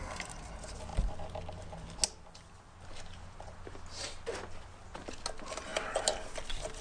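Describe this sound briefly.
Fuel injector wiring connectors being unplugged from an engine and the harness pulled aside: a string of irregular plastic clicks, snaps and rattles of wire and connectors.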